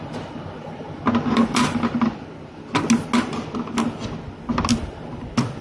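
Irregular plastic clicks and taps from a hand pressing and handling the housing of a Travor TL-120S LED video light, in small clusters starting about a second in.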